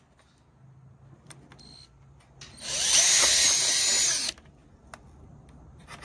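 Cordless drill boring a rivet hole through a Corvette bumper cover: one run of about two seconds, starting about two and a half seconds in, with a high whine over the cutting noise, then a short second burst near the end.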